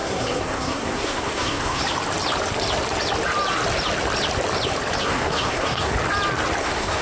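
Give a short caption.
Shallow water running and trickling steadily along a narrow channel cut through mud. A regular run of faint high ticks sounds over the first two-thirds.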